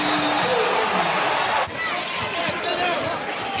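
Arena crowd cheering a made three-pointer; about two seconds in the sound cuts sharply to quieter game noise from the court, with a basketball bouncing and short squeaks.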